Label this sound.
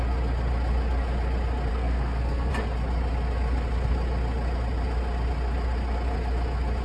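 telehandler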